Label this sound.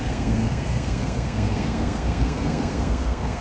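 wind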